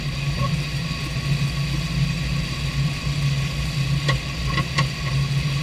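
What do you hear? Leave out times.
Jeep Wrangler JK driving slowly, a steady low drone of engine and tyres under the rear axle.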